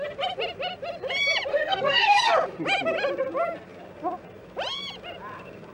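Spotted hyenas giggling in a squabble over food: rapid runs of short high-pitched calls that rise and fall, dense for about three seconds and then thinning to a few single calls. The giggle is a sign of nervous energy, not of enjoyment.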